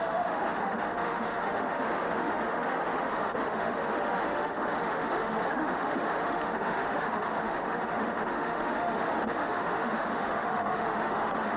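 Steady applause from many hands, a dense, even clatter without a break. It sounds dull and thin, as on an old radio broadcast taped off the air.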